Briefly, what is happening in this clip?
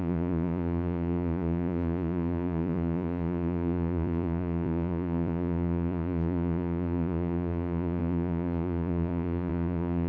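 Cabin noise inside an airliner in cruise: the steady, even rush of the engines and airflow heard from a window seat, low and unchanging.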